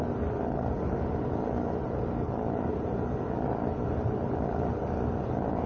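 A domestic cat purring steadily, close up.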